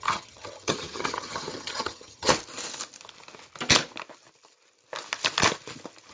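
Hands crinkling and tearing open a padded kraft bubble mailer: a run of paper-and-plastic crinkling with a few sharp crackles and a short lull a little past halfway.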